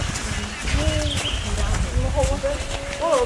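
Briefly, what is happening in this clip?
People talking quietly in a group, over a low steady rumble.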